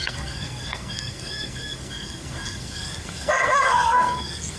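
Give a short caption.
Crimson-crested woodpecker striking the bark as it feeds on ants.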